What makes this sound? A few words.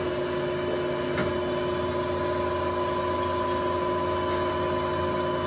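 lathe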